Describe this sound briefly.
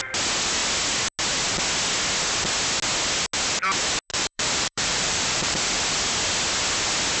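Loud, steady static hiss from a cheap mini camera's own audio recording.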